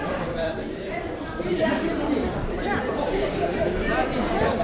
Antwerpen, België - entrance
public entering theatre
recording stops where the performance starts
Antwerpen, Belgium